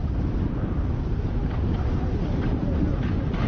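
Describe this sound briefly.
Wind buffeting a GoPro's microphone on a fast snowboard run, over the steady hiss and scrape of the board sliding on chopped, packed snow.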